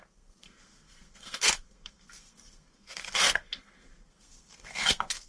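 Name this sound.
knife cutting leather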